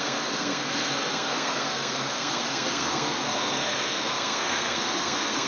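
Hydropower turbine-generator unit running in its powerhouse: a loud, steady, unchanging rush of machine and water noise.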